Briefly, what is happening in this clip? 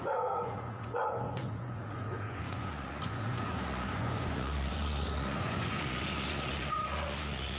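A motor vehicle passing on the highway.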